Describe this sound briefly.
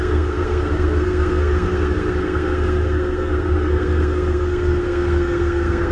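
Gyroplane's engine and pusher propeller running steadily in cruise flight, heard from a camera on board, a continuous drone with heavy wind rumble on the microphone.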